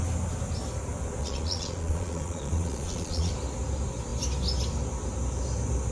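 Outdoor ambience: short, high chirping calls come in three brief clusters about a second and a half apart, over a steady low rumble.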